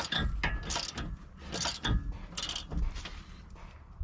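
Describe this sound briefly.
Socket ratchet clicking in short strokes as the 18 mm nut on a Jeep's front sway bar end link is undone, a box wrench holding the other side. The clicks come in scattered groups.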